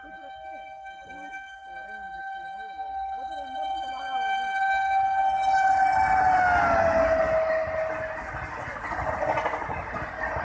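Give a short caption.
Electric locomotive of a Rajdhani Express sounding one long horn blast as it approaches at full speed.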